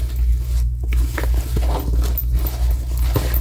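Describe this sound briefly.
Rustling, crinkling and light taps as a canvas tote bag and its paper insert are handled and turned over, over a steady low hum.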